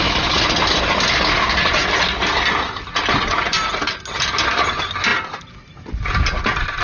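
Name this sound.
ratchet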